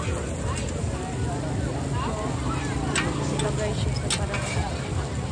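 Indistinct voices and a low steady rumble, with a few sharp clicks of metal spatulas on a griddle in the second half.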